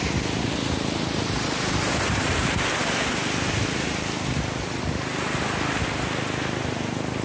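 Small waves washing onto a sandy beach in a steady wash of surf, with some wind on the microphone.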